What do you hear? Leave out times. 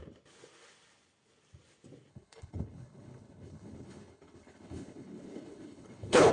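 Latex party balloons being stomped and burst underfoot.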